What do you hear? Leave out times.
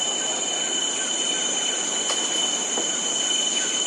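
A chorus of insects buzzing without a break, several steady high-pitched tones held together.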